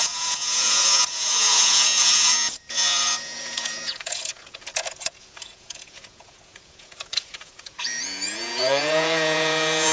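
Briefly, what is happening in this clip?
A run of woodturning machine sounds.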